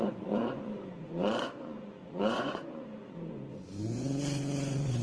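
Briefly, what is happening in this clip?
2014 Shelby GT500's supercharged 5.8-litre V8 revving through a Borla exhaust.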